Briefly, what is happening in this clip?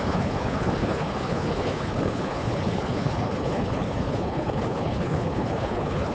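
Ocean surf: a steady, unbroken rush of waves breaking and washing in.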